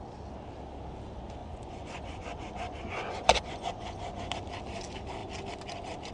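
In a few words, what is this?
hand saw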